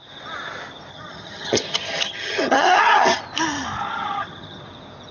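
Crows cawing, with one loud harsh caw about three seconds in, a few sharp clicks before it, and small-bird chirps over a steady high-pitched ringing tone.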